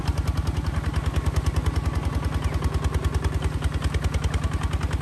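Kubota ZT 155 DI walking tractor's single-cylinder diesel engine running steadily under load in deep paddy mud, a fast, even chugging of about a dozen beats a second.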